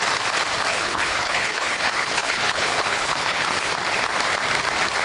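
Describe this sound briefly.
A crowd applauding. The dense clapping starts all at once and holds steady.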